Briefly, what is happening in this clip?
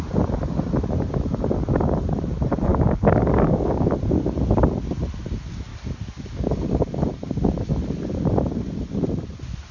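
Wind buffeting the phone's microphone outdoors, an uneven low rumble in gusts.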